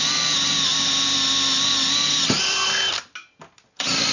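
DeWalt DCD996 cordless drill running under load, boring a 1/2-inch black oxide bit into a wooden block in drill mode, a steady motor whine. It cuts out briefly about three seconds in and starts again near the end.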